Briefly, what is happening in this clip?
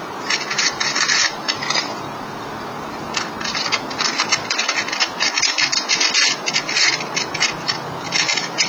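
Cat crunching dry kibble from a bowl: quick runs of small crisp crunches in several bursts, with short pauses between them.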